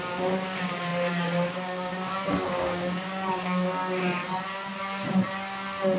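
Handheld electric sander running steadily while sanding a plywood surface, its motor hum wavering slightly and dipping briefly a few times as it is pressed and moved over the wood.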